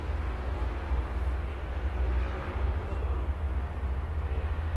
Jacksons Ln, Scarborough, UK - olivers mount road racing ... 2021 ...
bob smith spring cup ... twins group A practice ... dpa 4060s to MixPre3 ...